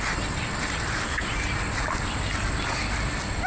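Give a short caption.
Month-old Bắc Hà puppies giving several faint, brief squeaks and whimpers.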